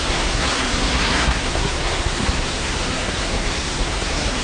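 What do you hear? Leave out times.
Steady rush of wind buffeting the camera microphone during a parachute descent under canopy, with a few brief sharp clicks.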